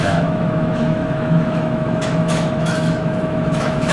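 Several short scrapes of a utensil against a dish or pot, over a steady high-pitched hum of kitchen equipment.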